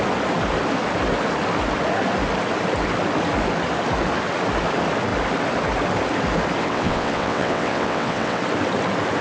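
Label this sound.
stream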